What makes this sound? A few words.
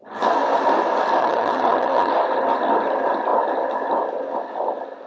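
turntable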